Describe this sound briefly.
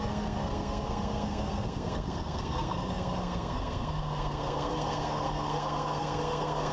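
VW Fun Cup race car's engine heard from inside the cockpit under hard acceleration.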